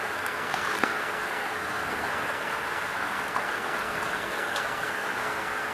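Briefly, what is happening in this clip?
Steady rain falling, with a few single drops ticking sharply now and then.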